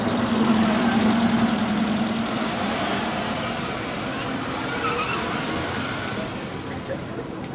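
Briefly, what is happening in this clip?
A car driving past close by.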